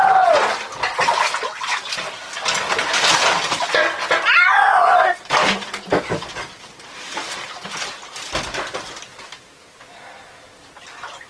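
Domestic cat yowling in distress while being picked up and carried, two long wailing yowls over water sloshing around wading legs in a flooded basement. The yowling stops about five and a half seconds in, leaving quieter splashing and dripping.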